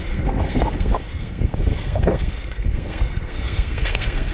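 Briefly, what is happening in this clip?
Heavy wind rumble on the microphone of a mountain bike ridden fast downhill on a dirt trail.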